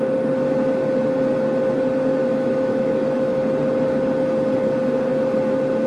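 Steady electrical hum: one constant tone with a fainter higher one over low background hiss, unchanging throughout.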